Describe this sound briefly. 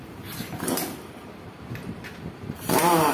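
Impact wrench driving bolts into a gearbox casing in short bursts.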